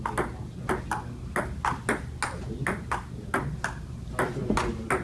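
Table tennis rally: the ball clicking off the paddles and bouncing on the table in a quick, steady back-and-forth, about three hits a second.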